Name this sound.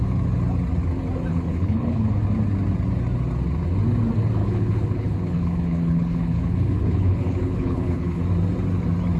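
car engine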